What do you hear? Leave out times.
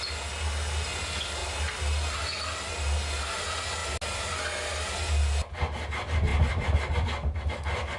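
Hand tools working a wooden sword handle.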